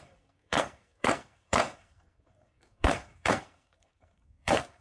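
Pistol shots fired at a fast practical-shooting pace, eight sharp cracks in all. Four shots come about half a second apart, then after a short pause two pairs follow, each pair about half a second apart.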